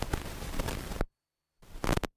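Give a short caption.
Crackling, popping static on the cockpit radio and intercom audio feed, dense and irregular.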